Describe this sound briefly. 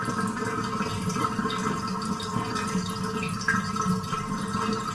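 Bathtub draining: water running steadily down the drain with a hollow gurgle, and a few light drips.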